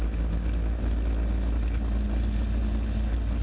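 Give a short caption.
Snowmobile engine running steadily at trail speed, a loud continuous drone.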